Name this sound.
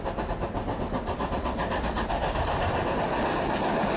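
steam locomotive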